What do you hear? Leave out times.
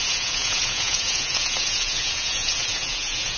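Hot mustard oil sizzling steadily in an aluminium kadai with whole cumin seeds.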